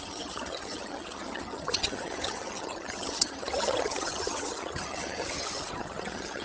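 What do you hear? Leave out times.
South Platte River flowing and rippling, a steady rush of water, with a few brief faint ticks scattered through it.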